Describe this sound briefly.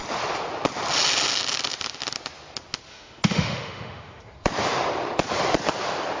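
Black Cat Quad Power consumer firework cake firing its shots.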